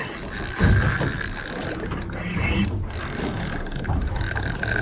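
Spinning reel being cranked to wind in line, its gears giving a steady whirr, with low handling knocks on the rod and reel.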